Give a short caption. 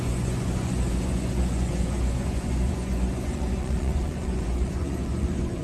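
Maruti Gypsy 4x4 being driven, its engine running steadily under road noise.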